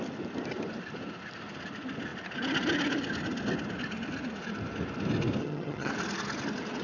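Alco RS11 diesel locomotive's V12 engine running while it stands coupled to a string of tank cars, a steady rough running sound that grows somewhat stronger about two seconds in.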